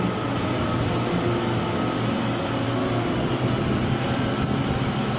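Wood-Mizer SlabMizer MB200 carriage rolling along its steel track as it is pushed by hand: a steady rolling noise with a faint hum.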